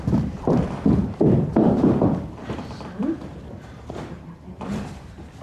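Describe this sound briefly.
A run of knocks and clatter as things are rummaged out of a shopping trolley and cardboard placards are handled, with a voice now and then.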